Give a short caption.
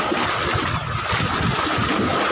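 Seawater lapping and sloshing against a concrete seawall, with a thin steady high whine running underneath.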